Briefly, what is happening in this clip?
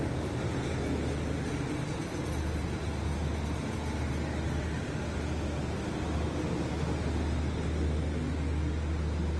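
State Railway of Thailand passenger train rolling slowly past along the platform: a steady rumble of wheels and running gear over a deep, continuous drone.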